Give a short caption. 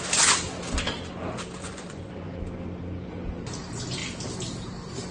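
Aluminium foil crinkling and rustling as it is handled and wrapped around a burrito, with scattered crackles and light taps.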